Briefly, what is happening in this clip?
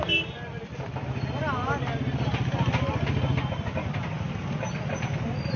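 Busy street ambience: many voices of a crowd mixed with motorbike and vehicle engines.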